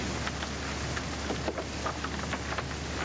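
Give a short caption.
Dredged sand-and-water slurry gushing from a discharge pipe: a steady rushing hiss crackling with many small ticks of sand and grit, over a low hum.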